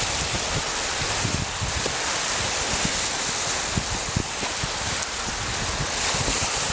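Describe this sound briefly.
Lake waves breaking and washing over a pebble shore in a steady, continuous wash, with wind buffeting the microphone.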